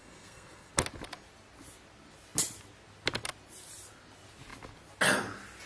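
Handling noises of boxes and packaging: a few sharp knocks and taps as pieces are picked up and set down, then a longer, louder scraping rustle near the end.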